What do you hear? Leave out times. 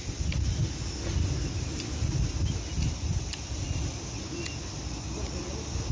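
A man chewing and biting into a grilled chicken leg close to the microphone.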